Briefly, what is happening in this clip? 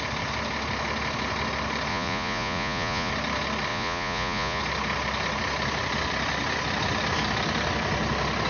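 Air-cooled twin-turbo V8 engine of a gritter lorry idling steadily.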